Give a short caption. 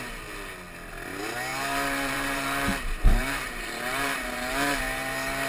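Youth dirt bike's small engine revving up and down over and over as it is ridden over rough dirt, with a few brief thumps.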